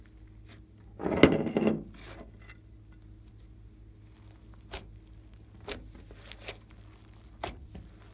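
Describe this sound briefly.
Hands squishing and kneading glossy slime mixed with clay, glitter and foam beads, giving many sharp sticky clicks and crackling pops.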